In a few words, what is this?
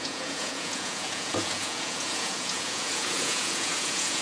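deep frying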